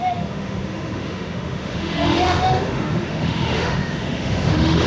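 Motorcycle and scooter engines passing close by one after another, the sound swelling as riders go past about two seconds in and again near the end.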